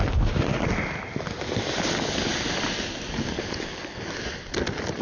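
Elemental sulfur pellets pouring from a bag into a plastic broadcast spreader hopper: a steady hissing rattle of many small pellets. It builds up about a second in, after a few sharp knocks.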